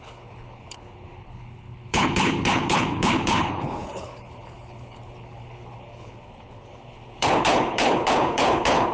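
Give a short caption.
A shot timer's start beep.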